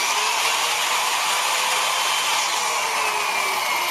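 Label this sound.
angle grinder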